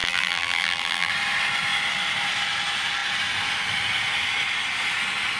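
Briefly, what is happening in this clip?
Sound-equipped H0 model diesel locomotives playing recorded diesel engine running sounds through their small on-board speakers.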